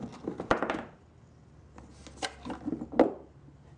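Knocks and clatter from the wooden phonograph motor board and its metal mounting bolts being handled. There are two bursts of knocks and clicks, the sharpest one about three seconds in.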